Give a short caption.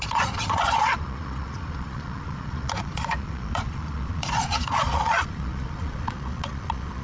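A metal spoon scraping and clinking against a metal canteen cup as chicken is stirred into sauce. It makes scattered sharp clinks and several longer scrapes.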